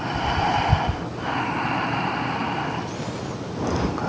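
Slow, audible nasal breathing close to the microphone: two long, soft breaths, each lasting about a second and a half.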